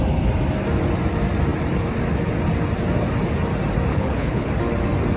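Steady, deep roar of Niagara Falls: a continuous rush of falling water with a heavy low rumble.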